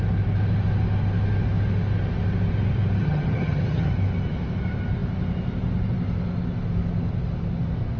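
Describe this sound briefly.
BART 1972 Rohr B2 railcar running at speed between stations, with its Adtranz 1507C traction motors: a steady loud rumble of wheels and motors, with a faint whine from the propulsion.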